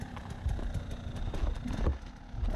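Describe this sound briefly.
Gas Gas 300 enduro motorcycle engine heard from the rider's own bike, revving up and down unevenly as it picks its way over rocks, with knocks and clatter from the bike over the stones.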